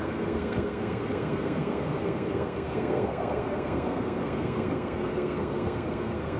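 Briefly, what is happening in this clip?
SNCF Alstom Regiolis electric multiple unit pulling away from the platform.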